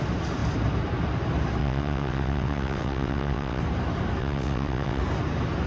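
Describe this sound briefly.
Steady low background noise with a few faint, brief taps scattered through it.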